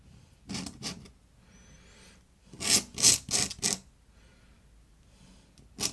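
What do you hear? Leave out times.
Metal nib of a dip pen scratching across paper in Indian ink, in quick strokes. The strokes come in about six short bursts of several strokes each, with quiet pauses between.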